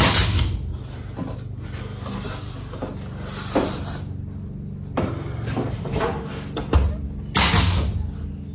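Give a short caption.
Pneumatic finishing nailer firing brads into 9 mm board: about eight sharp shots, irregularly spaced, several in quick pairs, with lighter knocks between them.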